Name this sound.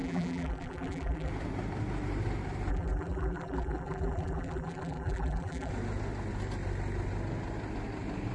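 tractor engine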